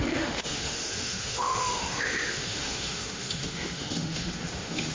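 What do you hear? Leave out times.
Kitchen sink faucet running steadily.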